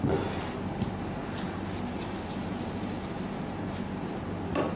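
Hands squeezing and scooping raw chicken mince in an enamel bowl, with two short soft knocks, one just after the start and one near the end.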